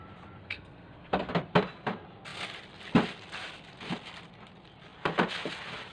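Thin plastic bags crinkling and rustling as thawed meat in them is handled, with several sharp knocks of ceramic plates set down on a stainless-steel counter, the loudest about three seconds in.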